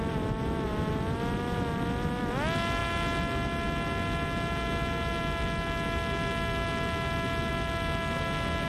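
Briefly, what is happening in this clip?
Parrot Disco's electric pusher motor and propeller whining steadily at a high pitch over heavy wind rush, heard from aboard the aircraft.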